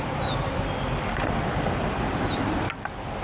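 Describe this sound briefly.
Outdoor ambience: a steady background hiss, broken by a handful of sharp clicks scattered through it and a few faint short high chirps.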